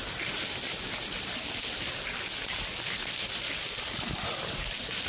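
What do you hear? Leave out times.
Water raining down a railway tunnel's ventilation shaft: a steady hiss of falling drops with scattered sharper splashes.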